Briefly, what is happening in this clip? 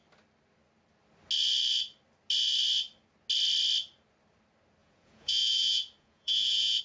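Three System Sensor SpectrAlert horn strobes (a Classic, an Advance and an L-Series) sounding in unison, kept in sync by an MDL sync module. They sound the temporal code-3 evacuation pattern.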